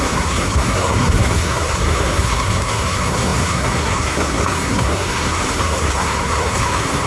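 Steady background noise with a low rumble and hiss, with faint distant voices of people now and then.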